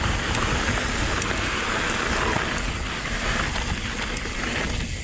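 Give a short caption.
Mountain bike tyres rolling fast over loose gravel on a descent, a continuous crunching hiss.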